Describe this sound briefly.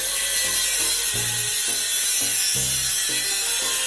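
Dremel rotary tool's cutoff wheel grinding through a wire coat hanger: a steady, high-pitched grinding whine.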